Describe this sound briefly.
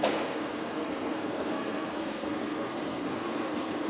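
Steady drone of factory-hall machinery.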